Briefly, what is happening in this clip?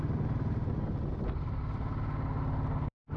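Motorcycle engine running steadily while riding.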